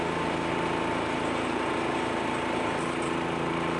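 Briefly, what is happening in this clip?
U-Mount tractor leaf blower with its 14-horsepower engine running steadily at full speed, its fan pushing a rushing blast of air through leaves, with the compact tractor's engine underneath.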